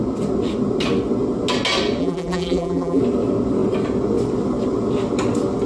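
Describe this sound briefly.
Scattered metal clinks and clanks from work on a car's engine cradle and the engine in it.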